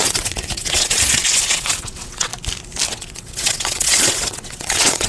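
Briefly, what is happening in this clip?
Foil wrappers of trading-card packs crinkling as the packs are handled and opened.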